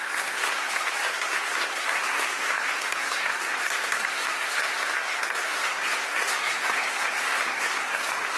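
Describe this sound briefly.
Congregation applauding.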